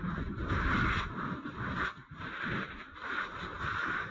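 Fire hose stream hitting burning RV wreckage: a loud rushing hiss and spatter that swells and eases several times as the stream sweeps across the fire.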